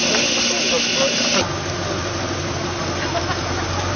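Steam traction engine hissing steadily with escaping steam. The hiss cuts off suddenly about one and a half seconds in, leaving a quieter, low steady hum.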